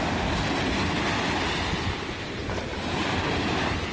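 Ocean surf breaking and washing onto a sandy beach, with wind buffeting the microphone.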